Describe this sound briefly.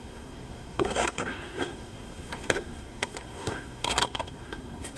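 Metal jubilee clips (worm-drive hose clamps) being handled and threaded around a plastic drain pipe and a steel shelf bracket: scattered clicks, taps and rustles, clustered at irregular intervals.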